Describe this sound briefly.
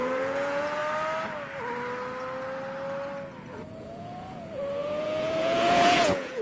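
Lotus Evora's V6 through its sports exhaust, played back sped up so it sounds high and thin: the car accelerates hard through a run of upshifts, each rising note dropping back at the shift, fading as it pulls away.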